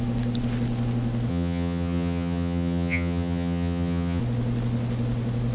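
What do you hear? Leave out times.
A steady low hum in a quiet room.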